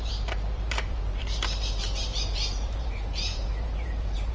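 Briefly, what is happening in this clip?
Birds chirping several times over a steady low hum, with scattered sharp clicks and crinkles from hands working a plastic nursery bag and soil.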